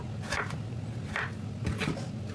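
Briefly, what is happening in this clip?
Vegetables frying in a pan.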